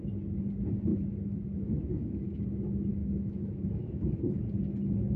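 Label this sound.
train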